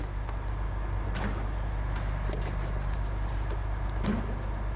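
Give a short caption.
Rubbish being rummaged through in a dumpster: boxes and junk handled and shifted, with scattered knocks and bursts of rustling over a steady low hum.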